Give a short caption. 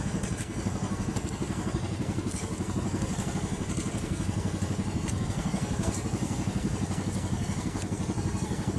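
Small engine of a motorized outrigger boat running steadily with a fast, even putter.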